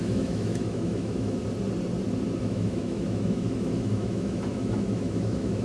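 LPG-fired gas forge burner running, a steady low rush of flame.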